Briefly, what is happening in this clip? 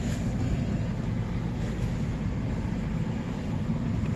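GMC pickup truck running, heard from inside the cab as a steady low rumble while the truck is maneuvered.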